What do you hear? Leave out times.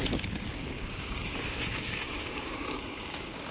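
Mountain bike riding down a dirt singletrack: tyres rolling on dirt and the bike rattling over bumps.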